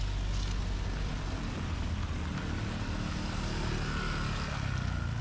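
Street traffic on wet cobblestones: a van and a motor scooter driving by, a steady engine rumble with a hiss over it.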